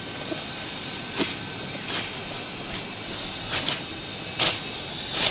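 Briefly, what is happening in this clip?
Undergrowth being pulled up and broken by hand: a scattered series of sharp snaps and rustles, over a steady high hum of insects.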